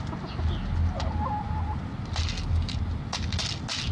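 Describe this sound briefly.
Chickens pecking cracked corn from a hard plastic container.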